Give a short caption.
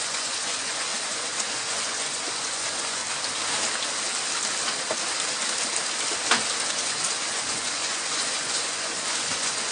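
Steady rain falling, with single drops tapping close by every now and then.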